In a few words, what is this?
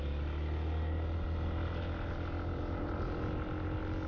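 motorcycle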